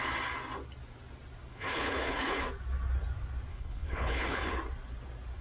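A person breathing out audibly three times, each breath about a second long and roughly two seconds apart.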